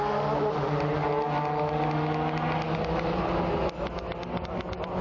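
Drag-racing car's engine at full throttle as it runs down the strip, a loud, steady engine note with small shifts in pitch. It falls away sharply about three and a half seconds in, after which a run of short clicks is heard.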